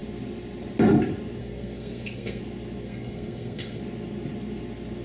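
A drinking glass set down once on a wooden table with a sharp knock, about a second in. A few faint small clicks follow over quiet room tone.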